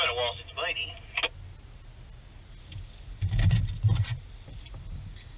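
A voice over a UHF CB radio, thin and narrow-toned, in short phrases between about half a second and one and a half seconds in, over a low steady hum. A low rumble with a thump about three and a half seconds in.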